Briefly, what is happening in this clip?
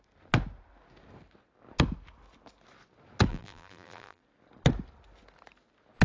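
Axe chopping into a felled green pine trunk.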